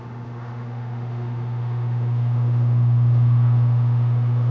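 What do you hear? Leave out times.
Bathroom exhaust fan running with a steady low electric hum.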